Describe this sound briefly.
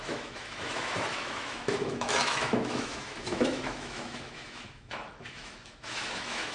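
Cardboard box flaps and plastic wrapping rustling and crinkling as a boxed capsule coffee machine is handled and lifted out, with several knocks against the cardboard and counter.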